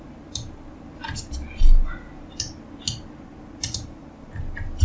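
Irregular clicking of a computer mouse and keyboard, about ten sharp clicks spread over five seconds, with a soft low knock about two seconds in.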